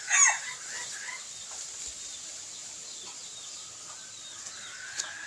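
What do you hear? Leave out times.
Red junglefowl (decoy) roosters crowing.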